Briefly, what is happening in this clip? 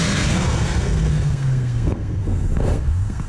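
Audi quattro turbo's engine revving up and down repeatedly as the car is driven hard around a grass field.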